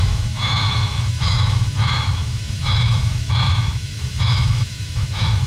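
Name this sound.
breathing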